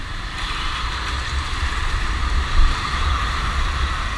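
Motorbike riding along a street, heard from a camera mounted on it: a steady low rumble of engine and road with a hiss of noise over it.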